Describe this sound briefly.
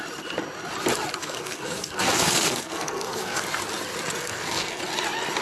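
Traxxas TRX-4 RC crawler with a 4600 kV Sidewinder 3 brushless setup driving over forest leaf litter, the motor whining up and down in pitch with the throttle.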